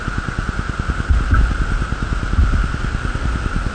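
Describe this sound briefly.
Great spotted woodpecker pecking at a fat-filled jar feeder.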